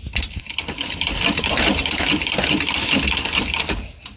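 Hand-cranked fur sewing machine stitching fur: a fast, even run of light mechanical clicks from the needle mechanism that stops about four seconds in.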